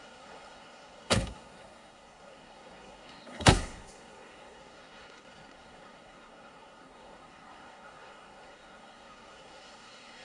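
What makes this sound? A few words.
car door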